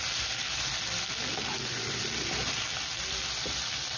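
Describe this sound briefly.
Diced potatoes sizzling in hot oil in a kadai, stirred with a wooden spatula.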